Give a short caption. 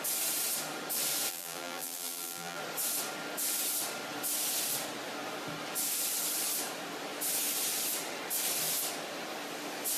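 Air-fed paint spray gun laying down base coat, its trigger pulled and released in many short bursts of hiss.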